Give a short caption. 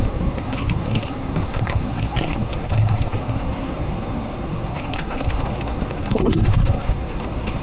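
Typing on a computer keyboard: irregular runs of keystroke clicks.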